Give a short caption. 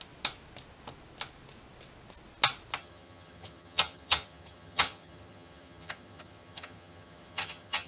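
A paintbrush tapped again and again to flick white paint specks onto a watercolor page: some two dozen sharp clicks in irregular runs.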